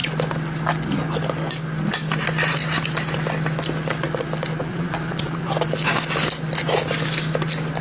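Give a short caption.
Close-miked eating: wet mouth clicks and smacks while chewing soft sea urchin roe, with light taps of a metal spoon, over a steady low hum.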